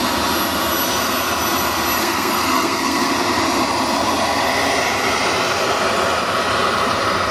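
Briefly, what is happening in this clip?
The model gas-turbine engines of a large RC DC-10 running as it taxis on the runway: a steady jet roar with a high turbine whine.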